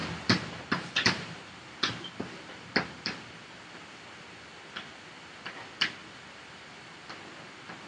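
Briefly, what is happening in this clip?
Near-quiet room with faint, irregular small clicks and taps.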